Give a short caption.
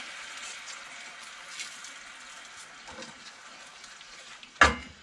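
Olive oil, garlic and clam juice sizzling gently in a stainless steel skillet over medium-low heat.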